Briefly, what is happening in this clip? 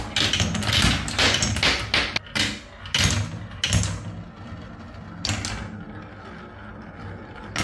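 Marbles rolling and clattering along wooden spiral tracks and plastic marble-run chutes.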